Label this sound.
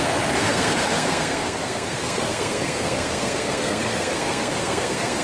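stream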